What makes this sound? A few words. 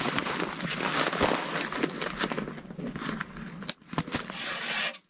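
stovepipe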